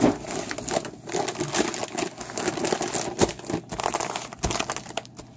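Plastic food bags (oat, pasta and bean packages) crinkling and rustling as they are handled and shifted, a dense irregular run of crackles with a few louder crinkles.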